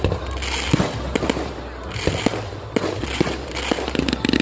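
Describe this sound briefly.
Aerial fireworks shells going off: sharp bangs at uneven intervals, several close together at times, with crackling between them.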